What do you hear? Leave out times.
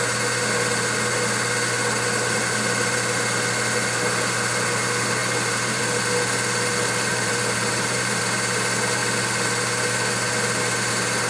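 Film projector running: a steady mechanical whirr and hum that holds unchanged.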